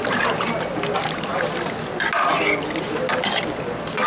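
Cooking utensils knocking and scraping against cookware, with sharp clinks about two, three and four seconds in, the first the loudest.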